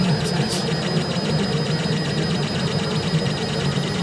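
botObjects ProDesk3D FFF 3D printer running mid-print: a steady low hum with faint high-pitched tones above it.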